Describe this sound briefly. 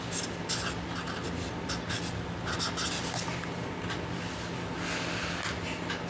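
Black marker pen scratching faintly on paper in short strokes as numbers are written out.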